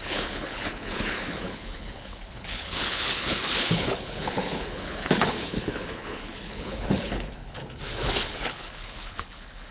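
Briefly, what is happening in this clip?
Plastic trash bags rustling and crinkling as they are grabbed and moved by gloved hands, in irregular bursts with a few sharp knocks.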